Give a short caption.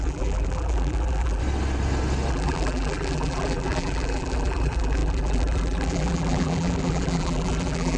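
The Goodyear Blimp's engines and propellers running with a steady drone, heard from inside the gondola cabin.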